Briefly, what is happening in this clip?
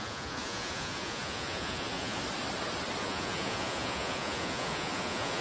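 Waterfall rushing: a steady, even noise of falling water that doesn't change.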